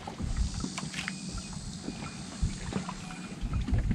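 Small waves lapping against a plastic fishing kayak's hull, with a low steady rumble and a few light knocks.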